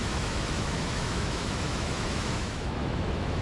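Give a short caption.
Steady, loud rushing of the water of Niagara Falls heard up close, an even noise with no let-up.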